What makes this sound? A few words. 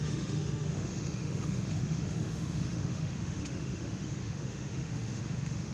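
background noise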